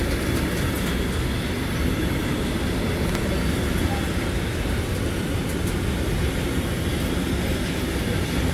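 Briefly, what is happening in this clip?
Intermodal freight train of pocket wagons loaded with semi-trailers rolling slowly past, a steady rumble of wheels on the rails.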